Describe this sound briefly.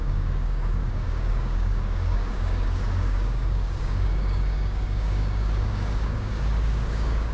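Cabin noise of a Toyota van driving through heavy rain.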